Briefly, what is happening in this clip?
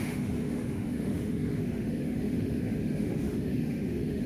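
Steady low engine rumble with a faint constant hum, with wind buffeting the microphone.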